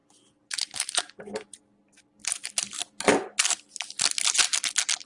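Foil wrapper of a Panini Select hockey card pack crinkling as it is picked up and handled, a run of crackles and rustles that grows denser in the second half.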